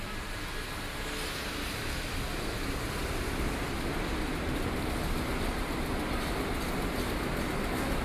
Zhongzheng Rd., Shilin - Walking in the street
Walking in the street, Direction to the MRT station, Binaural recordings, Zoom H6+ Soundman OKM II